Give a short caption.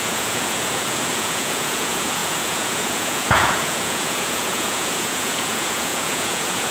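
Steady, even hiss of a forest stream and its surroundings.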